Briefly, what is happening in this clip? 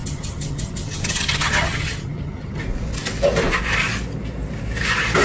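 A kitchen knife cutting through watermelon flesh down to a wooden cutting board, a run of short irregular strokes and scrapes as the wedge is scored into cubes.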